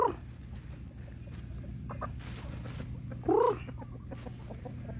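Chickens clucking and squawking. Two loud short calls rise in pitch, one at the very start and one about three and a half seconds in, with softer clucks between them, over a steady low hum.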